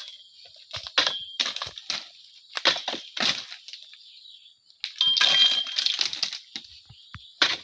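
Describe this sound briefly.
Oil palm pruning chisel (dodos) on a long pole hacking at the frond bases of an oil palm trunk: repeated sharp chops and cracks, often in quick runs, with short pauses between.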